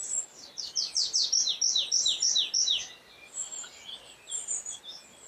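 A songbird singing: a quick run of short, high, downward-sliding notes, about five a second, for roughly three seconds, followed by fainter scattered chirps.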